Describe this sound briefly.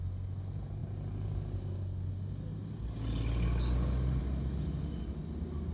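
The engine of a 1980 Toyota Corolla DX running as the car drives, heard from inside the cabin.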